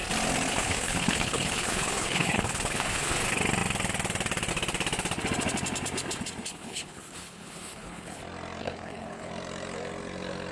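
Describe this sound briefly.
Katinting longtail racing boat engine running flat out as the boat passes close.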